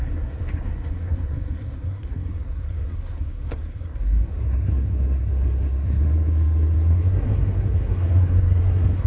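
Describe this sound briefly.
Inside the cab of a 1992 GMC Sonoma pickup on the move.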